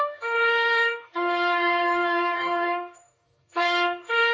Leonardo Campus, LIVING SPACES, army orchester
Nordrhein-Westfalen, Deutschland, European Union